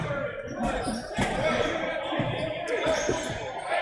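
Dodgeballs hitting and bouncing on a hardwood gym floor: a series of irregular thuds, with players' voices in the background.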